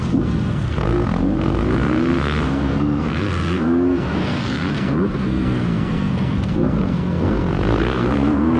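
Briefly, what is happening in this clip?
Motocross dirt bike engine heard close up from the rider's helmet, revving up and dropping off again and again as the bike races around a dirt track.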